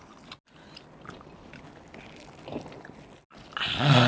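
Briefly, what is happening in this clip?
Close-up eating sounds: faint chewing, smacking and slurping of spicy noodles and saucy chicken eaten by hand, in short snippets with brief silent gaps between them.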